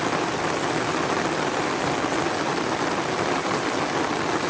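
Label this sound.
rain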